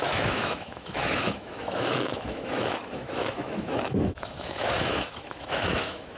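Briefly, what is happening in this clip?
Soft, snowy white ice being bitten and chewed, many irregular crunches one after another.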